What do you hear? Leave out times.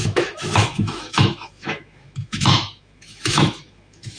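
Kitchen knife cutting an apple into small pieces on a wooden board.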